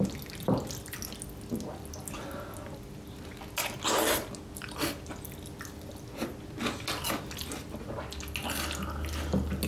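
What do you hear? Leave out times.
Close-miked wet slurping and chewing of creamy carbonara fettuccine: a run of short, sharp mouth sounds.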